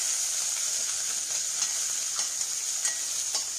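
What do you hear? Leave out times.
Green chillies and curry leaves sizzling in hot oil with mustard seeds and cumin in a metal kadai, stirred with a metal ladle. A steady frying hiss, with a few light clicks from the ladle against the pan.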